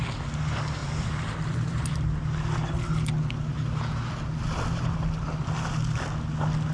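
Steady low engine drone with wind on the microphone, and a couple of faint clicks in the first half.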